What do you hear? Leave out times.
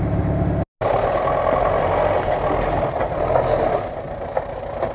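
GAZ-66 truck's engine running under load while crawling off-road.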